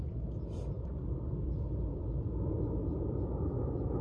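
Golf cart riding along, a steady low rumble of its running and tyres that grows slightly louder near the end.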